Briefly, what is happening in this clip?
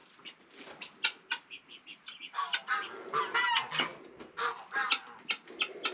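A mixed flock of chickens and guinea fowl clucking and calling in many short, sharp calls while they feed on scattered treats.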